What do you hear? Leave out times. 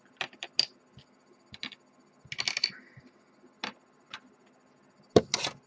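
Scattered light clicks and taps as small plastic model parts, 1/48-scale ejection seats, are picked up and handled on a cutting mat, with two brief rustles.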